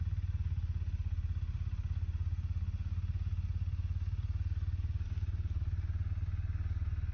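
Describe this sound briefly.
ATV engine running steadily with a low hum while riding a dirt trail.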